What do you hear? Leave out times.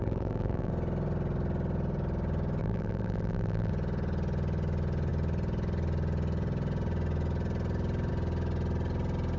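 Outrigger boat's engine running steadily under way, close and loud.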